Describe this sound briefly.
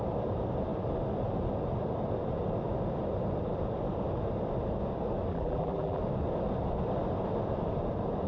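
Waterfall: water falling in a steady, unbroken rush, heavy in the low end.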